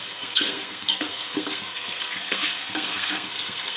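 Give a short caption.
Sliced tomatoes sizzling in hot refined oil in a steel pot.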